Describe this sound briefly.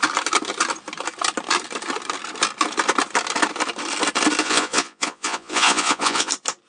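Plastic clicking and rattling as a refrigerator's freezer evaporator cover panel, with the fan on it, is handled and pressed into its slots.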